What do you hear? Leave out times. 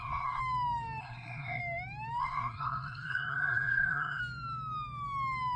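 Fire truck siren on a wail.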